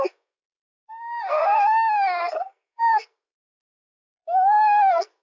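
Fox calls: high, whining cries, each under a second except a longer wavering one about half a second in, with dead silence between them.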